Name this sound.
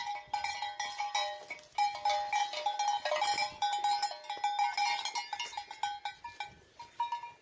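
sheep bell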